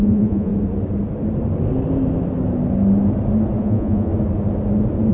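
Howling wind: a steady low rushing with a moaning tone that slowly wavers up and down in pitch.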